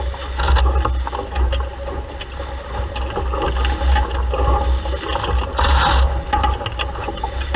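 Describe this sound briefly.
Wind buffeting the microphone over water rushing and splashing along the hull of a Laser 2 sailing dinghy under way, with scattered knocks and scrapes from the boat.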